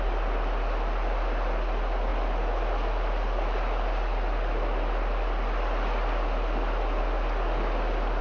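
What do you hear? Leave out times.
Small Gulf of Riga waves lapping and breaking along the shore in a steady, even wash, with a constant low hum underneath.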